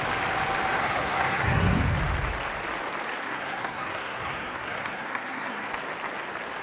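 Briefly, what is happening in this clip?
Audience applauding, a dense crowd of clapping that slowly grows quieter.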